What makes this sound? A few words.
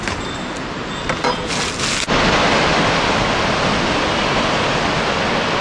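river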